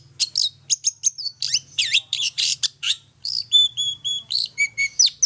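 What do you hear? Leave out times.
Long-tailed shrike singing.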